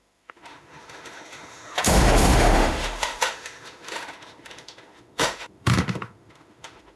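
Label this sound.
impacts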